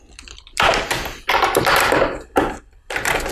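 Irregular clicking and knocking of a hand tool tightening the bolts that hold a crosscut sled's fence, locking the fence in its newly squared position.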